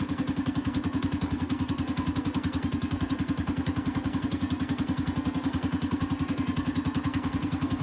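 Engine of a small motorized outrigger boat running at a steady cruising speed, a rapid, even beat with no change in pace.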